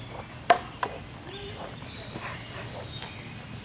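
Two sharp taps about a third of a second apart, roughly a second in, over a low steady hum.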